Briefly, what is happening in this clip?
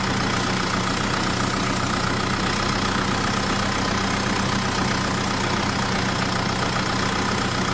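An engine running steadily at idle.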